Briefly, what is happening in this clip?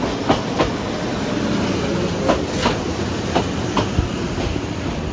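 Two-car Chichibu Railway electric train pulling into the station: wheels clicking over the rail joints and a falling motor whine as it slows.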